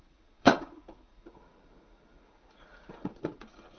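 A Nerf blaster fires once, a single sharp crack just under a second in. The dart does not pop the inflated bag it is aimed at. A few quieter clicks and knocks of handling follow about three seconds in.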